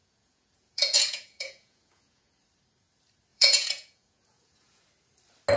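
A metal spoon clinking against steel cookware four times, the first two close together and the rest about two seconds apart, each a short ringing knock, as spoonfuls of ghee are scooped into the pan.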